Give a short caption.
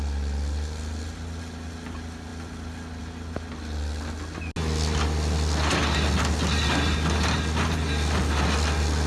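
Samsung SE350LC-2 hydraulic excavator, fitted with a big replacement diesel engine, running steadily under load as it digs rock and loads a dump truck, with a few sharp clanks of bucket and rock.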